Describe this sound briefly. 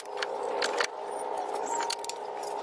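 Hand work on pallet-wood pieces at a wooden workbench: irregular knocks, clicks and scraping as small wood pieces are handled, rubbed and set down on the bench. A steady low hum runs underneath.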